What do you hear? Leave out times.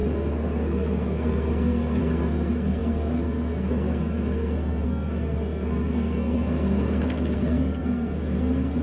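Kubota SVL65-2 compact track loader's diesel engine running steadily under load, heard from inside its closed cab, as the machine grades gravel with its bucket.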